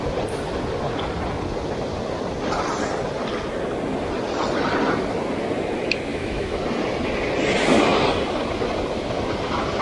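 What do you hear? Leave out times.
Surf breaking and washing up the shore in a steady rush.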